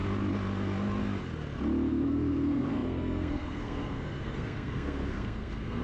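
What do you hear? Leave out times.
KTM enduro dirt bike's engine running under load, its revs rising and falling as the throttle is worked.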